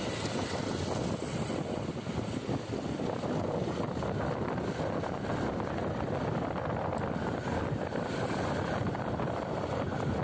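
Wind buffeting the microphone over the steady running noise of a vehicle travelling along a paved road.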